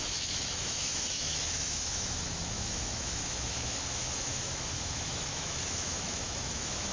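Steady wind noise rushing over a small camera's microphone while riding a bicycle along a road.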